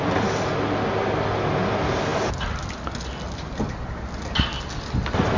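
Construction-site machinery running with a steady low hum. A little over halfway it gives way to quieter site sound with scattered metal clinks of a crane's lifting chain and steel formwork panels, ending in a loud knock.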